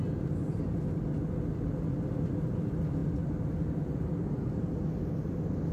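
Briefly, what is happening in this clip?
Steady low cabin noise of a jet airliner in flight, the drone of the engines and airflow heard from a window seat during the descent.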